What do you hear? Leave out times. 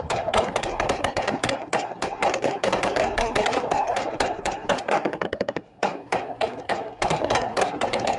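Sustained small-arms gunfire: a dense run of rapid shots and bursts from several weapons.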